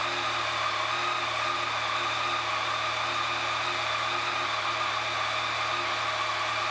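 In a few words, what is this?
motorcycle engine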